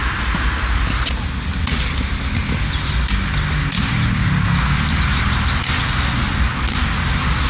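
Scattered sharp clacks of inline skates striking the concrete and coping of a skate bowl, about six in all, the loudest about one and a half seconds in, over a steady low rumble.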